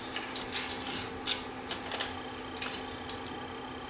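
Hand screwdriver driving small screws to hold a VHS VCR's tape mechanism to its chassis: scattered light clicks and scrapes of the bit and screws, the loudest about a second in.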